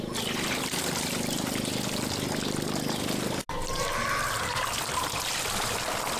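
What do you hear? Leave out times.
Water poured from a plastic dipper over a scraped cow's head in a plastic basket, splashing and trickling, with the dipper dipped repeatedly into a large clay water jar.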